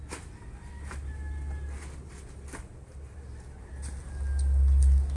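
Scattered clicks and rustles as hands work among debris and plastic sheeting on the ground, over a low rumble that swells about four seconds in. A few short, faint bird-like calls sound in the background.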